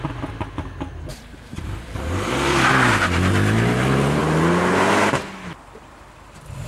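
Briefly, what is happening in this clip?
Exhausts of a Subaru WRX STI (turbocharged flat-four) and a Renault Mégane RS 275 Trophy (turbocharged four-cylinder) revved at standstill in a series of blips that rise and fall.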